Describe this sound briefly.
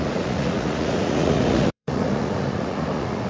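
Heavy shorebreak surf crashing and rushing up the beach, swelling and easing as waves break.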